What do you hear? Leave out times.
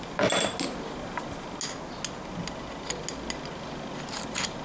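Light metallic clicks and scrapes of a homemade airgun's copper-sleeved blowforward bolt being slid by hand back and forth over its aluminium barrel.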